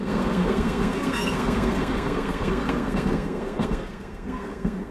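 Heritage diesel multiple unit running past, its diesel engines giving a steady drone with a few sharp clicks of the wheels over rail joints. It grows quieter after about four seconds.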